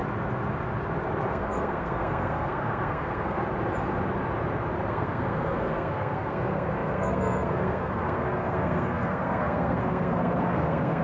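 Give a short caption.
Jet engines of a Boeing 737-800 on approach overhead.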